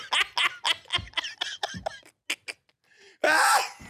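People laughing hard at a joke: a run of rapid laughing pulses that fade out over a couple of seconds, then a loud fresh burst of laughter near the end.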